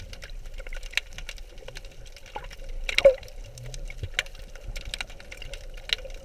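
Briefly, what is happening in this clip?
Muffled underwater sound of moving seawater, heard from beneath the surface, with scattered sharp clicks and ticks throughout.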